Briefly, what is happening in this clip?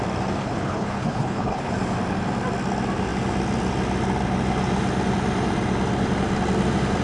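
Heavy engine of a vintage earthmoving machine running.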